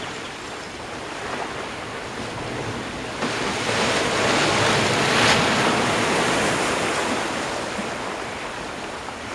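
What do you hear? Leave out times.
Atlantic surf breaking on a rocky shore.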